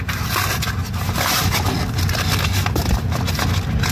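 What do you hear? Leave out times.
Plastic blister packaging and cardboard backing of a trading-card booster three-pack being torn open by hand.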